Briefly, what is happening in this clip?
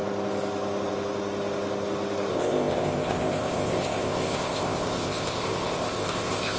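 Vertical milling machine running.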